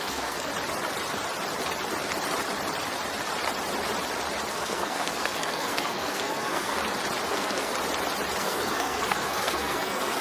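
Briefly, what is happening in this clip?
Steady rainfall, an even hiss of falling drops that holds at the same level without a break.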